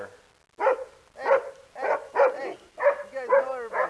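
A dog barking over and over, faintly, about twice a second.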